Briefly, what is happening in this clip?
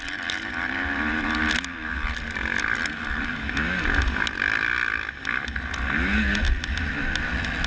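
Motocross bike engine heard from an onboard camera, revving up and falling back again and again as the rider accelerates, shifts and brakes around the dirt track, with wind buffeting the microphone.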